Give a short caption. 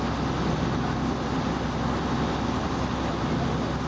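Steady engine drone of a vaporetto water bus heard on board, with voices in the background.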